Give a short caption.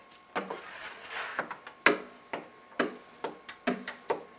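Plastic hard card worked lightly over wet window film on flat glass.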